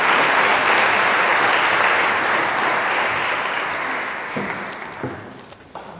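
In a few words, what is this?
applause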